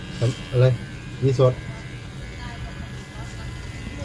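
Electric hair clipper buzzing steadily, with a few short spoken words in the first two seconds.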